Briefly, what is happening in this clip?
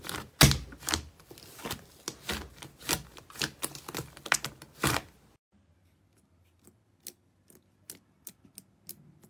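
Thick pale-blue slime being squeezed and kneaded by hand in a glass bowl, giving a dense run of rapid sticky clicks and pops.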